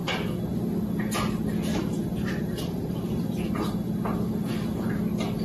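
Wooden spoon stirring stew in a crock pot: faint, irregular taps and scrapes of the spoon against the pot, over a steady low hum.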